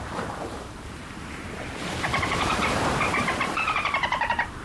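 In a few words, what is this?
animal call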